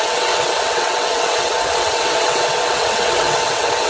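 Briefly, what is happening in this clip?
Drill spinning a stone honing tool inside a cylinder liner of a Toyota 1KD engine block, the stones grinding the bore. A few light clicks come first.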